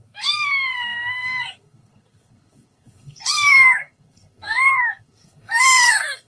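Newborn kitten mewing: one long, high-pitched call, then three shorter cries that rise and fall in pitch.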